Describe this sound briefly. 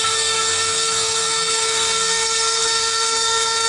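CNC router's high-speed spindle running steadily with a high whine as a small engraving bit cuts a drawing into a board. Underneath it a fainter lower tone glides up and down.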